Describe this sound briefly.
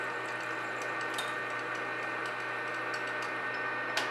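Metal lathe running with a steady whine as a tailstock-held drill bores a muzzle brake blank, with a few sharp clicks from the cut.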